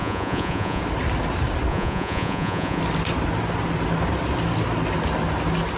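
Scattered rustling and small clicks from a delivery package being handled and opened, over a steady low hum.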